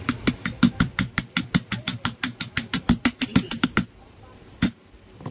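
Rapid metal-on-metal taps, about five a second for some four seconds, then a single tap after a short pause: a steel tool being knocked down onto a ball bearing to seat it in a ceiling fan's cast end cover.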